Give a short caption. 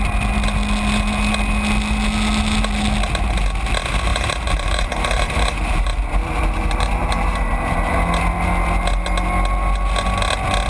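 Caterham 7 race car engine heard from its own open cockpit, running hard at fairly steady revs.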